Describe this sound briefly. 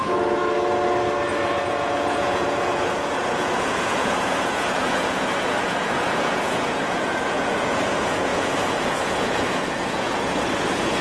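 CSX freight locomotives sounding their horns in two series of long blasts.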